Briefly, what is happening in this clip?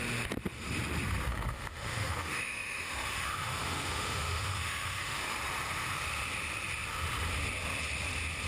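Small jump plane's engine and propeller droning steadily under a rush of wind at the open door.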